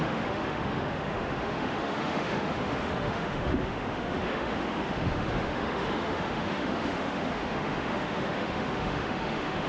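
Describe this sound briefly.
Big whitewater rapid rushing steadily around an open canoe, the waves breaking and splashing against the bow.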